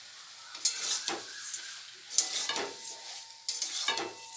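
Slotted steel spatula stirring and scraping chopped tomatoes and sugar around a stainless-steel kadhai in several irregular strokes, with a soft sizzle of the tomatoes cooking underneath.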